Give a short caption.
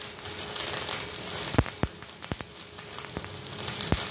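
Stick (SMAW) welding arc from an ES1200 120-amp inverter welder burning a 4 mm electrode.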